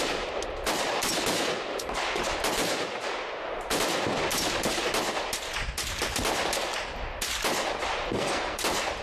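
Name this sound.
gunshot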